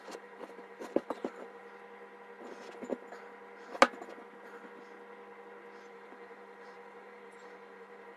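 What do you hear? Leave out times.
Hands mixing and squeezing bread dough in a ceramic bowl: a few soft knocks and clicks.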